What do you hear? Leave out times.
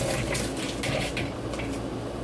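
Washed escarole and Swiss chard leaves being handled and piled into a pot, rustling and crackling in several short bursts, with a steady low hum underneath.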